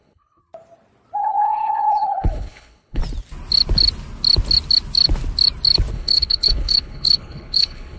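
A long, steady whistled tone. Then, from about two and a half seconds in, a rapid run of high cricket chirps over low thudding footsteps, about two to three a second, which cuts off suddenly near the end.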